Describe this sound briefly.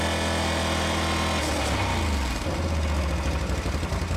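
Can-Am Outlander XMR 850 ATV's V-twin engine on its stock muffler, idling and revved several times, each rev rising and dropping back.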